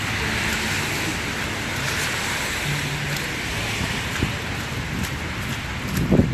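Steady city street traffic with wind blowing across the phone's microphone, and a brief louder rumble near the end.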